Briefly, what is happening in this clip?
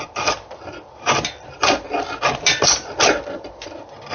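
Draw knife shaving Osage orange wood off the back of a bow stave, cutting away the wood above the chosen growth ring.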